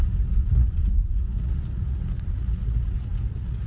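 Steady low road rumble of a car heard from inside the cabin while driving.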